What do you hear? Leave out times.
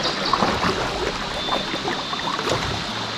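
Water trickling and lapping around a canoe, with scattered small knocks and clicks against the hull.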